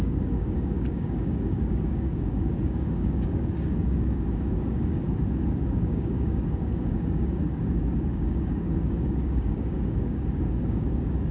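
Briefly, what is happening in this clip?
Cabin noise inside an Airbus A321neo on approach: the steady low rumble of its Pratt & Whitney geared turbofan engines and rushing airflow, with a faint steady hum above it.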